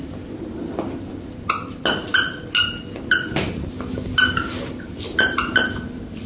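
A dog biting a squeaky toy, making about nine short, sharp squeaks in an irregular run that starts about one and a half seconds in and stops about a second before the end.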